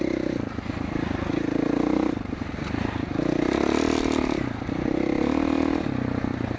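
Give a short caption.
2021 Gas Gas MC450F's 450 cc four-stroke single-cylinder engine, heard from the rider's seat, revving up and falling back again and again as the bike is ridden along a sandy trail, with brief drops off the throttle.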